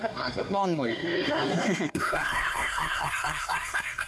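Talking, then from about halfway a group of teenage boys laughing in quick, repeated bursts.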